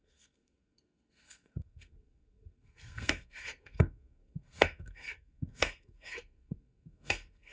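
Kitchen knife chopping a zucchini into large chunks on a cutting board: crisp knocks of the blade through the vegetable onto the board, about one to two a second, starting about one and a half seconds in.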